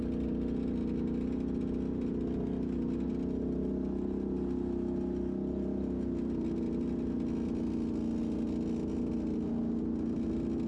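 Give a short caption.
Off-road vehicle engine running at a fairly steady speed, its pitch drifting only slightly, over a constant low rumble.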